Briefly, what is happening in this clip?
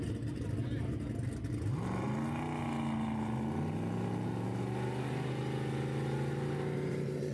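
Fox-body Ford Mustang drag car idling loudly for most of the time.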